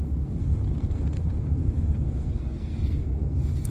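Steady low rumble of a moving car heard from inside the cabin, with a short tap near the end.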